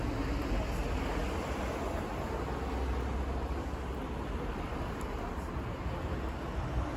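Steady city street traffic noise: a continuous low rumble of road vehicles.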